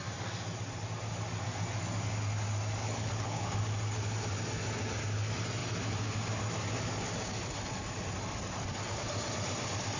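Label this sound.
car engine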